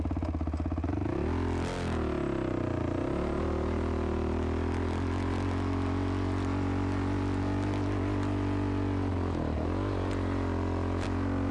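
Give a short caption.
Sport ATV engine running hard at high, steady revs while ridden around a dirt track.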